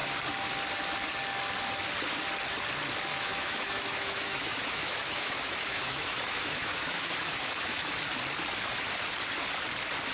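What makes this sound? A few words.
stream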